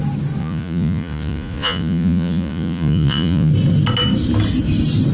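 A metal fork clinking against a glass bowl of beaten egg as a piece of chicken kofta is turned in it: about five light, ringing clinks from about two seconds in, two of them close together near four seconds.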